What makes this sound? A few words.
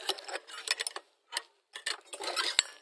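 clicks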